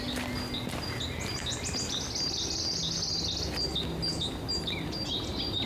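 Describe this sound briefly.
Several songbirds singing at once.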